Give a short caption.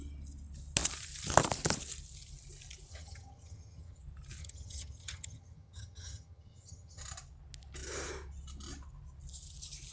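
Apple-tree leaves and twigs rustling and snapping as apples are pulled off by hand.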